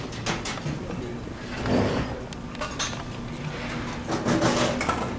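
Busy dining room: a background hubbub of diners' chatter with scattered clinks of plates and cutlery.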